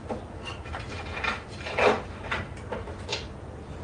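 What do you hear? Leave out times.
Wooden rocking chair being bumped and pushed by a puppy on a tile floor.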